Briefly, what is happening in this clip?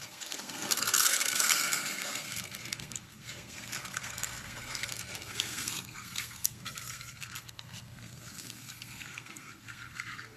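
Cats crunching dry kibble from a bowl, a run of small crunching clicks.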